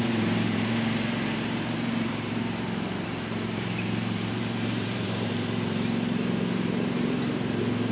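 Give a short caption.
1998 Scotts S2046 lawn tractor's engine running steadily while the tractor is driven across the lawn.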